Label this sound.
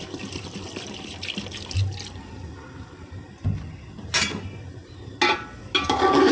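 pouring water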